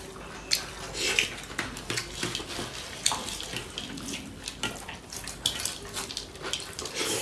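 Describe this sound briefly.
Close-up eating sounds: wet squishing as fingers mix rice and curry by hand, with chewing and lip-smacking. They come as a dense, irregular run of small wet clicks.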